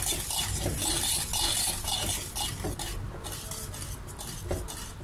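Wire whisk stirring thick milk pudding in a stainless steel pot, scraping and clinking against the metal in quick strokes. The strokes thin out and grow fainter after about three seconds.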